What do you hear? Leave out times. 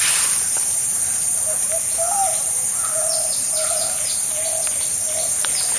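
Outdoor daytime ambience: a steady high-pitched insect drone.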